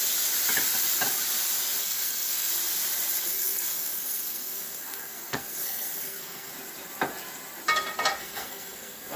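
Garlic shrimp sizzling in oil in a hot frying pan, the sizzle slowly dying down after the burner has been turned off. A few knocks of the pan as the shrimp are tipped out, and a ringing metal clatter about eight seconds in as the pan is set back on the gas stove's grate.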